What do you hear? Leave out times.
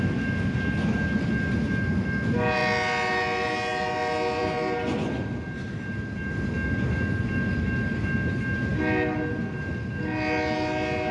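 CN freight train rolling past at close range, its wheels rumbling and clattering over the rails as flatcars and covered hopper cars go by. Over it, a train horn sounds from the locomotives at the head end in several long blasts and one short one.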